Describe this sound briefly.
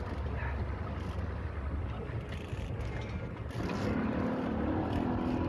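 A boat's engine running under wind and water noise while a hooked marlin is being fought.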